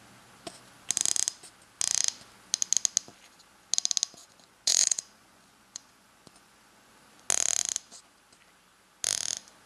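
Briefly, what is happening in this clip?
Riflescope turret being turned by hand.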